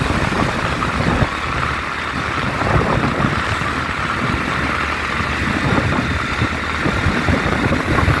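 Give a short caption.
Wind buffeting the microphone on a moving motorcycle, with the motorcycle's engine running steadily underneath.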